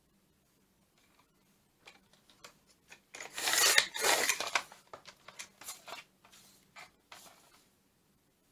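Sliding paper trimmer cutting paper: the blade carriage is run along the rail with a rasping scrape, loudest about three and a half seconds in, amid short clicks and paper rustles.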